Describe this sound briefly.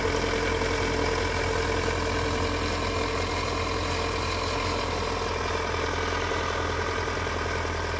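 MTZ-50 tractor's four-cylinder diesel engine running steadily under load as it pulls an 18-disc harrow through dry soil. It grows gradually fainter as the tractor moves away.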